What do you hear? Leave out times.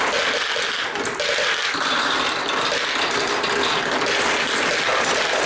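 Many marbles rolling and clattering down a plastic marble run, a dense, continuous rattle of hard little clicks that barely lets up.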